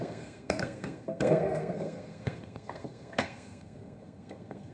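Wire cooling rack clinking and rattling against a metal Bundt pan as the pan is turned over onto the rack to unmold a cake: a few separate knocks in the first three and a half seconds, the sharpest one just before the end of them.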